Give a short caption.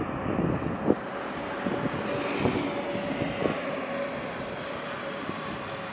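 Boeing 777-300ER jet landing, its engines giving a steady rush with a held whine.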